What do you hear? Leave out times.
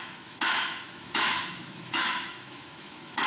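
Repeated sharp knocks, each with a short ring.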